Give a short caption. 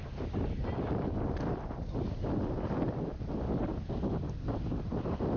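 Wind buffeting the microphone with a continuous, gusting low rumble, over choppy sea waves washing against a stone seawall.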